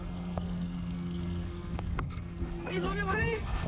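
Wind rumble on a helmet-mounted action camera's microphone, under a steady low motor hum, with a few sharp clicks and a shouted call about three seconds in.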